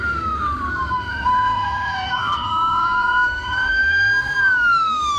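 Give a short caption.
Several emergency vehicle sirens wailing at once, their rising and falling glides overlapping.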